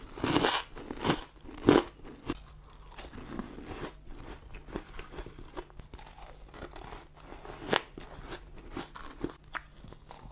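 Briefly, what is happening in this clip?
Close-miked crunching and chewing of packed shaved ice: irregular crisp bites and crunches as powdery ice is bitten off and chewed.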